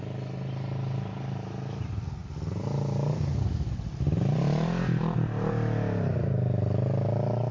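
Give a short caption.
Kawasaki Z650's parallel-twin engine through an Akrapovic exhaust, idling with a fast even pulse.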